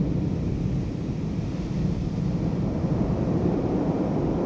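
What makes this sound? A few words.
ocean surf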